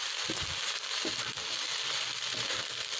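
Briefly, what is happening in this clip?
Fried rice sizzling in a pan over high heat as it is stirred and turned with a wooden spatula: a steady sizzle.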